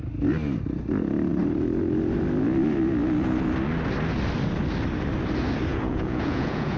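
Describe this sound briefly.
Dirt bike engine ridden on a motocross track, revving up and down through the gears.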